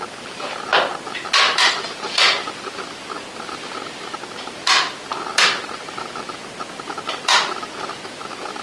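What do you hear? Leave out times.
Chess clock buttons being hit and wooden chess pieces set down on the boards: a couple of dozen sharp clicks, irregular and sometimes in quick pairs.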